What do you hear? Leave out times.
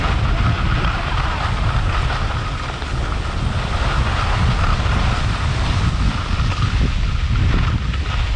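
Wind buffeting the microphone of a moving skier, a heavy low rumble, over the hiss and scrape of skis sliding on packed snow that swells and fades with the turns.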